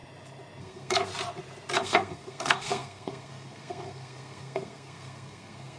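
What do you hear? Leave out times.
Kitchen knife cutting an onion on a plastic cutting board: about ten sharp strokes at uneven intervals, several in quick pairs.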